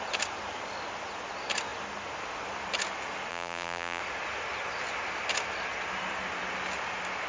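Steady distant hiss of a Boeing 737-800's CFM56-7B jet engines at low taxi thrust, with about five sharp single clicks at uneven intervals over it.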